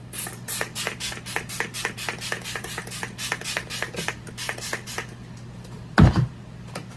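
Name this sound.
spray bottle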